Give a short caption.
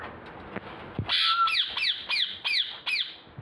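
Pet green parakeets calling: single whistled notes that rise and fall, and three loud runs of quick, harsh repeated screeches, about half a dozen to a run.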